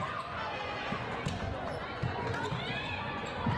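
Sounds of an indoor volleyball rally: the ball being struck and players' shoes squeaking on the hardwood gym floor, with players calling out.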